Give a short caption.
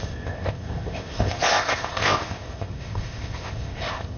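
Handling noise from unpacking: a cardboard box and a fabric carrying case rustling and scraping as a handheld thermal camera is taken out.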